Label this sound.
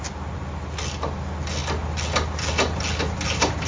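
ratchet wrench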